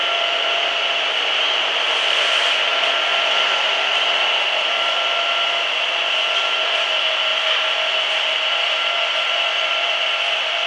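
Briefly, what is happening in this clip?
Hanta Duster 300 rug-dusting machine running steadily as a rug is carried through it.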